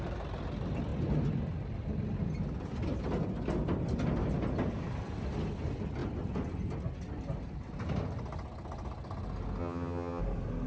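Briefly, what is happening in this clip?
Diesel engines running: an Eicher tractor towing a trolley goes by.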